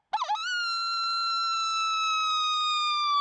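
Coyote howl: a short rising whoop, then a wavering start that settles into one long, steady, loud howl lasting about three seconds, dropping slightly in pitch as it cuts off.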